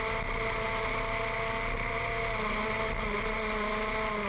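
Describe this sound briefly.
IAME X30 125cc single-cylinder two-stroke kart engine under load through a lap, heard onboard the kart. Its pitch climbs along the straights and drops into the corners.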